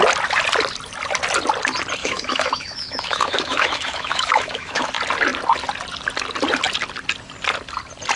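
Otter splashing and paddling in shallow water as it hunts, with many small irregular splashes and trickling water.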